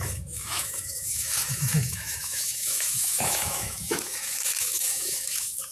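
Rustling and crackling of grass and dry straw stems as hands push and part the vegetation close to the microphone, with scattered small snaps.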